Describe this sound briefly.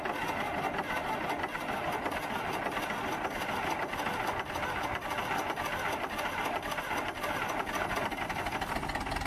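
Diesel tractor engines at cold start.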